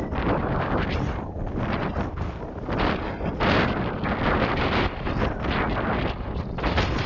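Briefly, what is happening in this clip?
Strong gusting wind buffeting the microphone, loud and rising and falling gust by gust.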